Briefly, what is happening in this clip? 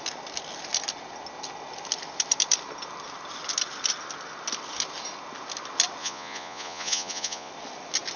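Metal climbing gear (carabiners and protection on a rack) clinking and jingling in irregular short bursts, over a faint, slowly wavering tone.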